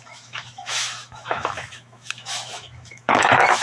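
Hard objects being handled and knocked about on a workbench: faint scrapes, then a louder, dense clatter near the end. A low steady hum runs underneath.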